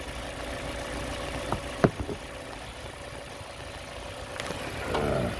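2009 Toyota 1.8-litre four-cylinder engine idling steadily, heard from underneath. A few sharp knocks come about one and a half seconds in.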